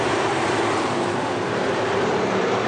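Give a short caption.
Engines of several sport modified dirt-track race cars running together, a steady loud drone with no break.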